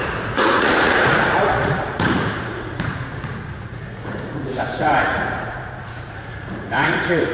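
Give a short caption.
Squash rally: the hard rubber ball smacked by racquets and hitting the walls and floor, sharp impacts at irregular intervals, each echoing around the enclosed court.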